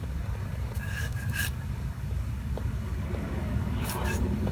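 Gear oil being squeezed through a bottle nozzle into the rear differential's fill hole, in three short bursts, over a steady low rumble.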